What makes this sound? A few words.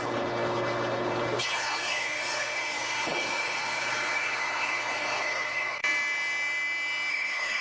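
belt sander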